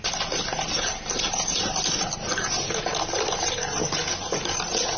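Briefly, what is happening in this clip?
Wire whisk beating egg and powdered sugar in a stainless steel bowl.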